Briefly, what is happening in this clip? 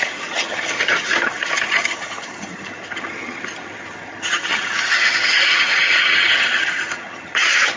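A freshly sharpened Japanese knife slicing through sheets of printed paper.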